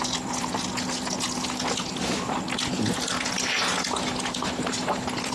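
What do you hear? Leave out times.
People chewing mouthfuls of mutton biryani, with scattered short clicks and smacks of eating, over a steady low hum.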